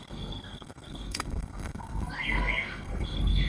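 A single sharp computer mouse click about one and a half seconds in, against a faint high warbling tone that sweeps up and down in the background.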